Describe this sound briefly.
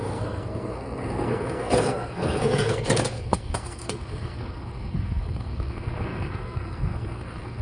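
Brazing torch flame hissing steadily as a copper refrigerant line is brazed onto a replacement compressor.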